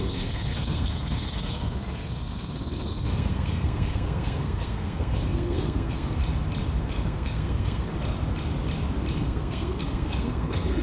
There are bird trills in the forest in this nice and warm sunny day. Human voices, dog barking and the voices of other birds are also heard sometimes.
Recorded with Zoom H2n, 2ch surround mode.